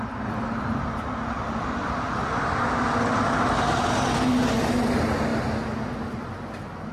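A motor vehicle passing on the road, its engine hum and tyre noise swelling to a peak about three and a half to four and a half seconds in, then fading away.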